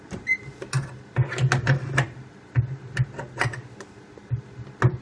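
Microwave keypad buttons pressed over and over with a utensil, a string of separate clicks with a short beep about half a second in. He is setting the cooking time in 15-second steps up to about two minutes.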